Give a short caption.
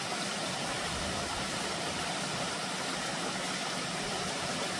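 Steady, unbroken rushing noise with no rhythm or pitch, spread evenly from low to high.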